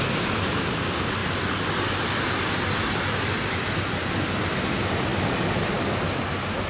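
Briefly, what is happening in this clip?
Sea surf breaking and washing over the rocks at the foot of the cliff.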